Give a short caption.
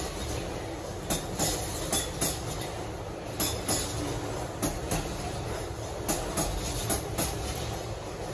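Container wagons of a freight train rolling past, a steady rumble with the wheels clicking and clattering on the rails.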